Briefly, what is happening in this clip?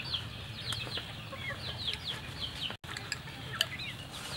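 Chickens clucking, with many short, high, falling chirps scattered throughout.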